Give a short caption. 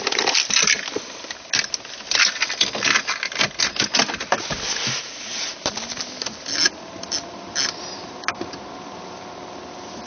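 Sharp clicks and rattles of plastic being knocked and rubbed at a BMW E46's centre dash climate control panel.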